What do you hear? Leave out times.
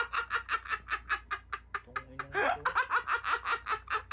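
A man laughing.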